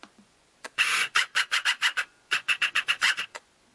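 Camera being handled to refocus it: a brief rustle, then two quick runs of sharp clicks, about six or seven a second.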